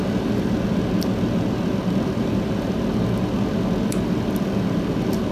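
Steady low background hum, with a few faint sharp clicks, about a second in and about four seconds in, as diagonal side cutters crack away the plastic housing of an earphone plug.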